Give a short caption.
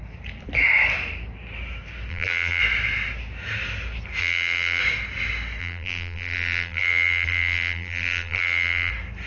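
A man breathing hard through a set of dumbbell reps.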